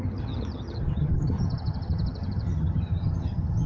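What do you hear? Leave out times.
Small birds singing outdoors.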